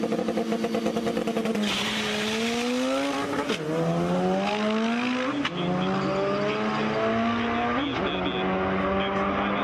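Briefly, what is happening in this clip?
Turbocharged Honda Civic drag car held at steady revs on the starting line.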